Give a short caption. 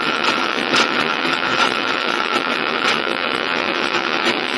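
Electric blender (mixer-grinder) running steadily, blending Snickers bars with milk: an even motor hum and whine that holds one pitch, with a few faint clicks.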